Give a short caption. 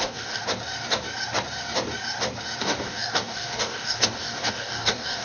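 Kodak ESP Office 6150 inkjet all-in-one printing a colour photo: the print-head carriage shuttles back and forth in a steady, quick, even rhythm.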